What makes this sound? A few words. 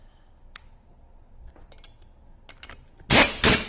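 impact wrench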